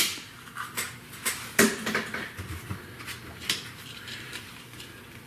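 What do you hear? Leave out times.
Handheld plastic egg-cracker gadget and eggshells clicking and cracking over a glass bowl as eggs are cracked, a series of irregular sharp clicks.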